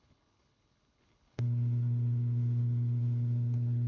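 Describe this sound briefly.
A loud, steady low hum at one fixed pitch with many overtones.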